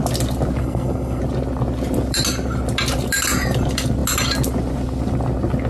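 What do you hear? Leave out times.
Kitchen utensils clinking against a pot several times.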